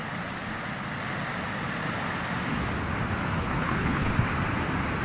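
Wind on the microphone, a steady rushing with a low rumble that grows louder about halfway through, with a stronger gust near the end.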